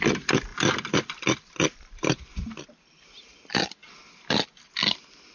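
Javelin grunter, a fish out of the water, grunting: a quick run of short grunts about four a second, then a few single grunts spaced about a second apart.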